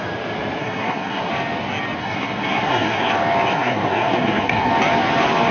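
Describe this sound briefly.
Jet engines of a Southwest Boeing 737-700, CFM56 turbofans, spooling up to takeoff thrust.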